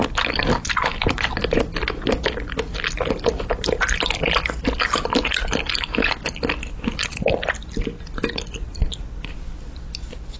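Close-miked mouth chewing soft jelly: a dense run of wet, squelching and clicking chews that thins out near the end, with a single sharp click about nine seconds in.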